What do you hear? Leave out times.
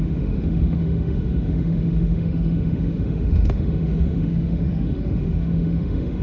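Steady cabin rumble of a Boeing 737-800's CFM56-7B engines and airframe while the airliner rolls slowly on the ground before takeoff, heard from a window seat over the wing.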